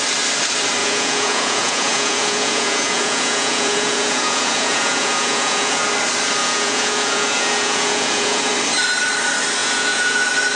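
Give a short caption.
CNC band saw running and cutting a curved chair-leg profile through a stack of wooden boards: a steady, loud sawing noise with faint steady whining tones.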